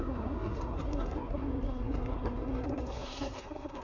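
Electric bike being ridden over gravel and grass: steady tyre and frame rumble with wind on the microphone, and a faint steady whine that fades out about a second in. The rumble eases off near the end as the bike slows.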